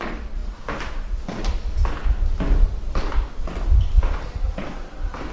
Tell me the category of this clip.
Sound effects > Human sounds and actions